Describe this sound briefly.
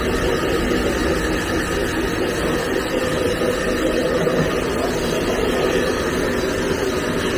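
Handheld hair dryer running steadily, blowing hot air close over a wet dog's coat.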